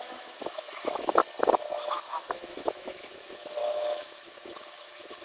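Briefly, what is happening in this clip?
Glue being brushed and dabbed onto a subwoofer speaker's cone around the voice coil: short, irregular brushing strokes with a few sharp clicks.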